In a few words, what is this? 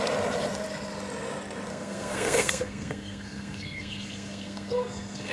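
longboard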